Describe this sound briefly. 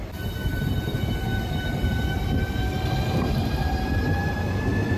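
Southeastern Class 395 high-speed electric train running alongside the platform with a steady rumble.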